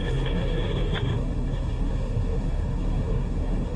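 Car engine idling with a steady low rumble in the cabin. A phone ringback tone, one held buzzing tone, sounds through the phone and stops about one and a half seconds in.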